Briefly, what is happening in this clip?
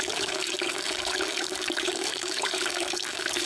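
Water pouring steadily in a thin stream from a carved stone spout into a full stone basin, splashing without pause.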